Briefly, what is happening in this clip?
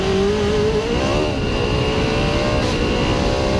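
Sport prototype race car's engine heard from an onboard camera, revving up and down through the gears as it accelerates and brakes between corners.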